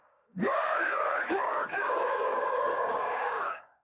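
Isolated deathcore harsh vocal: after a brief gap about half a second in, one long screamed note that settles into a steady hold for its last second and a half, then cuts off just before the end.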